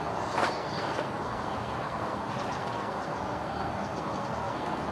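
Steady outdoor background hiss with faint high bird chirps, and a short handling sound about half a second in as the fish is lifted.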